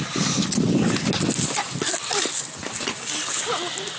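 A child's hands and feet knocking and scuffing on a wooden trailer deck, a run of sharp knocks through the second half. A low, raspy sound lasts about a second and a half near the start.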